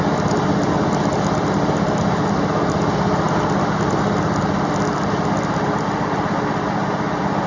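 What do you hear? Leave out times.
Running noise inside a moving train carriage: a steady hum and rumble from the engine and wheels on the rails.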